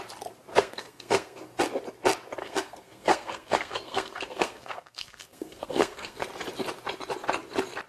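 Close-miked eating: a man chewing a mouthful of napa cabbage kimchi with other Korean side dishes, with irregular crisp crunching bites and chewing and a brief pause about halfway through.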